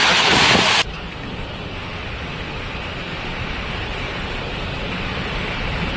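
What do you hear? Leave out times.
Waterfall roar.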